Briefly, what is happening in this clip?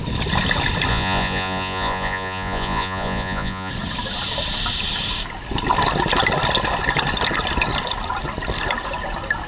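Scuba regulator breathing underwater.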